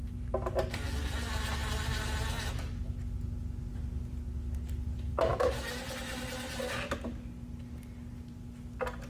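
Cordless drill-driver running in two short runs of about two seconds each, driving screws into the sander's plastic plate until they stop.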